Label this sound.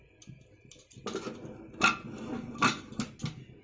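pressure cooker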